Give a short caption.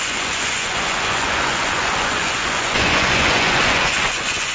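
Small handheld angle grinder running with a cut-off disc, biting into a thin metal tube with a steady hissing grind.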